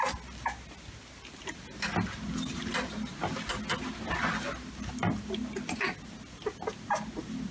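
Newborn Brittany puppies giving short, faint squeaks and whimpers, about eight scattered calls, with soft scuffling as they crawl over each other on fleece bedding.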